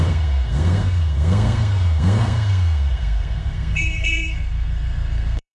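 Car engine revving up and down several times, then two short horn toots in quick succession; the sound cuts off suddenly near the end.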